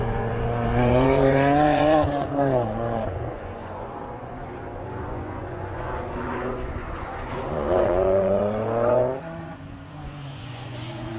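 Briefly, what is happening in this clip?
BMW 130i rally car's straight-six engine revving hard under acceleration, its pitch climbing.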